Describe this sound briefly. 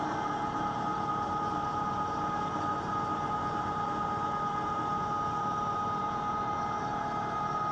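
Bridgeport milling machine running with its power quill feed engaged, the spindle's hole cutter plunging steadily into steel pipe. It makes a steady mechanical whine with the grinding noise of the cut.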